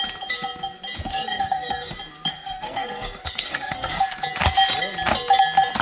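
Bells on livestock clanking and jingling: a ringing note that keeps pulsing, with many sharp metallic clinks. The strikes are loudest about four and a half to five and a half seconds in.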